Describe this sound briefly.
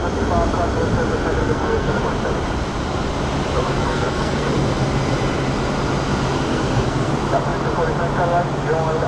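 Boeing 747-400 jet engines running at taxi power as the jet turns onto the runway: a steady, broad noise heavy in the low end that does not rise or fall.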